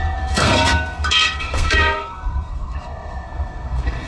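Bead-blasted sheet-steel EXIT sign parts clanking against each other inside a steel blast cabinet: three metallic clanks in the first two seconds, each leaving a ringing tone that fades.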